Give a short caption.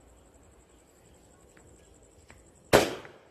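Shots of a Cock Brand Tri Color Angels multi-shot sky-shot firework cake.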